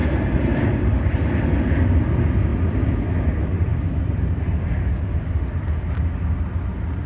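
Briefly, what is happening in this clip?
Jet engine noise from a twin-engine airliner climbing out after takeoff.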